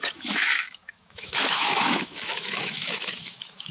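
Carp bait being handled in buckets and bags: rustling and clattering, loudest for about a second near the middle, with scattered clicks after.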